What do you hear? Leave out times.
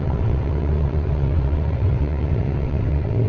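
A procession of cars, Ford Mustangs among them, driving past one after another with their engines rumbling.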